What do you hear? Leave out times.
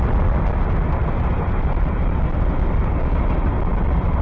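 CSX freight train's locomotive horn.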